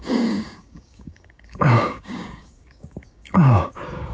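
A man's shaky, heavy breathing muffled by a hand over his mouth: about four voiced exhalations and sighs, two of them falling in pitch, as he is overcome with emotion and shaking after shooting a stag.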